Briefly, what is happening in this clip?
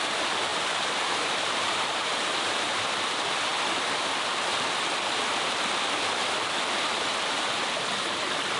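Stream water rushing, a loud, even rush with no breaks.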